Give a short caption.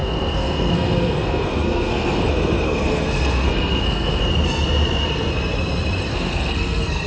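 R160-series New York City subway train running on the neighbouring track with a steady low rumble.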